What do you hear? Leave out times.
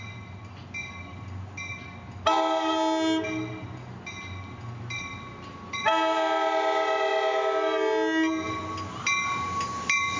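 A Nathan K5LA five-chime air horn on the approaching NJ Transit train sounds the grade-crossing signal: long, long, short, long. A crossing bell dings steadily throughout.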